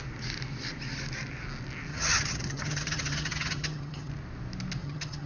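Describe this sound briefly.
Scattered light clicks and scrapes over a steady low hum.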